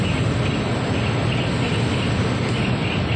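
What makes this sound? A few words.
chirping animal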